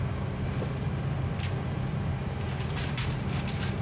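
Steady low hum of an airliner cabin's air system, with a couple of sharp metallic clicks from a steel mesh cage being handled. The louder click comes about three seconds in.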